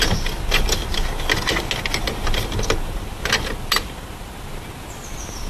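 A run of about a dozen sharp, irregular clicks and ticks over some four seconds inside the cabin of a 2005 Volkswagen Polo that is not starting because of an ignition fault.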